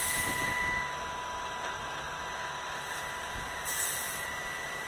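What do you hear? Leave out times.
Grapple truck's hydraulic knuckle-boom loader at work: a steady high whine over the running engine.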